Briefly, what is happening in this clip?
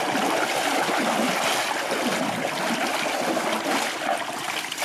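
Water splashing as a person wades into a shallow stream and bathes, scooping and throwing water over the body. A few soft low thuds come first.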